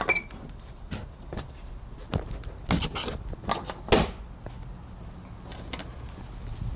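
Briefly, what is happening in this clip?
Scattered light clicks and knocks of hands and a phone handling a hinged foam-board window panel.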